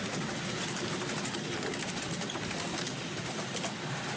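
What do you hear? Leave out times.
Miniature steam train running along its track, heard from aboard the carriages: a steady rumble of wheels on rail with irregular clicks through it.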